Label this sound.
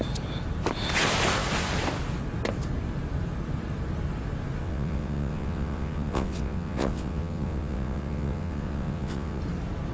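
room tone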